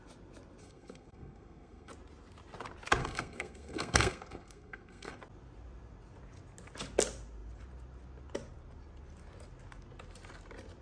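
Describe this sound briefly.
Scattered clicks and knocks of an old radio cassette player's plastic housing and circuit boards being handled and pulled apart.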